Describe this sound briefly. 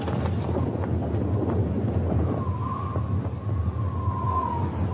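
Wind buffeting the microphone, heard as an uneven low rumble.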